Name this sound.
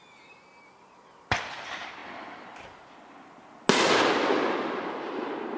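bang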